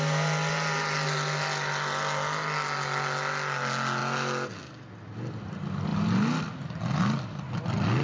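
Chevy mega truck's engine held at steady high revs, then letting off abruptly about four and a half seconds in and revving up and down repeatedly, about once a second, as it works through deep mud.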